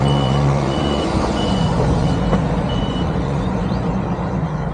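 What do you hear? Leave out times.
Large vehicle reversing.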